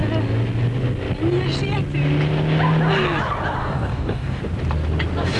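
Nissan Almera's engine heard from inside the cabin while driven hard. Its note steps up about one and a half seconds in, then drops around three seconds in and again near five seconds, as the gears change.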